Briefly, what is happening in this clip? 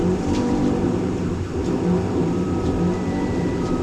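Liquid pouring and trickling as lemon-peel extract is poured through a filter.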